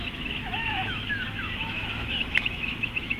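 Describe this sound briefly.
Outdoor lakeside ambience: insects trill in a rapid, pulsing chorus, with scattered bird chirps and a few sharp clicks.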